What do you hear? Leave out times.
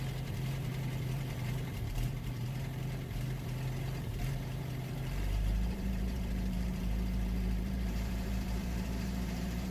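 1995 Isuzu NPR's 3.9-litre turbo four-cylinder diesel cold-starting on waste vegetable oil after glow-plugging. A few clicks come first.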